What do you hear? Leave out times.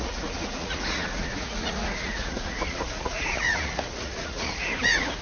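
A lakeside chorus of waterbirds calling, with geese honking among them: many short overlapping calls throughout, over a steady low rumble.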